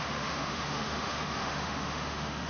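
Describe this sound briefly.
Engine of a homemade straw-gathering machine built from an old harvester, running steadily, with a higher whine that glides up and down in pitch now and then.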